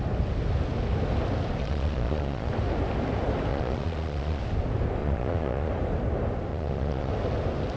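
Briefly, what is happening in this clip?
Steady low rumbling noise of an erupting volcano and its lava flow, with no distinct bangs or tones.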